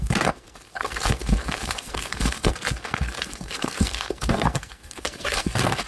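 Plastic mailing bag being cut and torn open by hand, crinkling and rustling in irregular bursts as a boxed item is pulled out, with some low knocks from handling.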